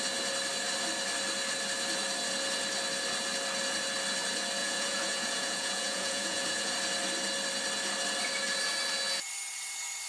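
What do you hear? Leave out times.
Band saw running steadily with a whining motor and blade.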